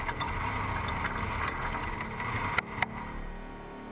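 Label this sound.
truck engine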